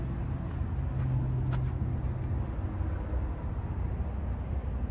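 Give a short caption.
Steady low rumble of vehicle engine noise.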